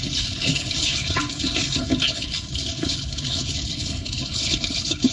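Water splashing and trickling, a steady rushing hiss with a few small knocks.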